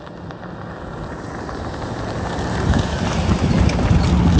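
Pickup truck driving up to and past the camera, its engine and tyre noise growing steadily louder as it closes in, loudest near the end.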